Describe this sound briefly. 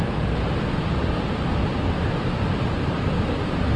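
Steady rushing noise of traffic on the bridge overhead and wind on the microphone.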